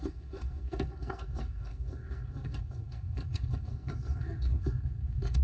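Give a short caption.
Scattered small metallic clicks, knocks and rustles of a hand lining up and starting the airbag module's bolts by hand, over a steady low rumble.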